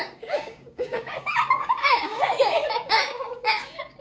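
Children laughing and giggling together in repeated bursts.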